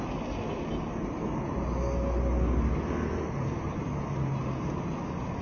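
Street traffic: car engines and tyres as a steady background, with a deeper engine rumble swelling about one and a half to two and a half seconds in.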